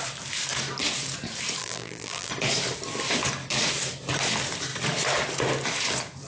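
Hands kneading a sticky date paste mixed with toasted sesame seeds in a plastic mixing bowl: soft irregular squishing and scraping with sharp little clicks, the loudest about five seconds in.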